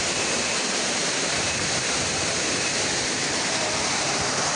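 Steady rushing of a jungle waterfall and its stream, growing slightly louder near the end.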